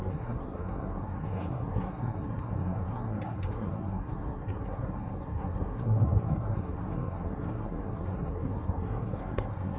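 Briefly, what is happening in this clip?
Steady road and engine noise inside a car cruising on a highway.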